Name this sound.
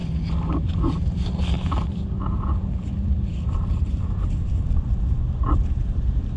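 leaf litter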